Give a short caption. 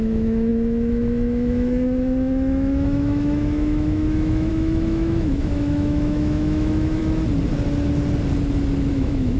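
2009 Honda CBR600RR's inline-four engine with a Leo Vince exhaust, running steadily at cruising revs over a rush of wind noise.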